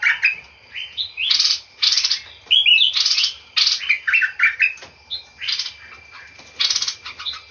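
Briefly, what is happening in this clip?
Caged songbird singing a busy, varied run of chirps, sharp chips and whistled phrases.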